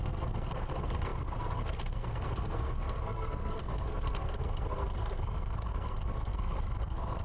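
Cessna 172's piston engine and propeller running steadily, heard loud from inside the cockpit as the plane rolls along the runway, with a deep rumble and scattered short clicks.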